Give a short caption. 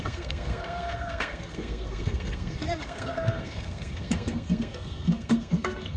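Scattered sharp metal knocks and clanks from men climbing and handling a steel fireworks-tower frame, over a low outdoor rumble, with a couple of drawn-out distant calls.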